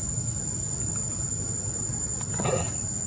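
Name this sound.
insect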